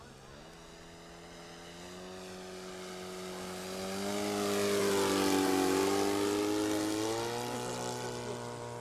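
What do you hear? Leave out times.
Radio-controlled scale model de Havilland Chipmunk flying, its engine and propeller droning steadily.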